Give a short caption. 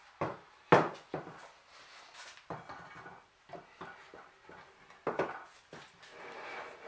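Metal parts and tools clanking as the steel sliding table of a Kity 652 mortiser is taken apart.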